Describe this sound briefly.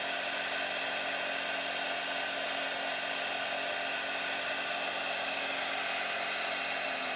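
A reed-cutting CNC machine's spindle runs steadily.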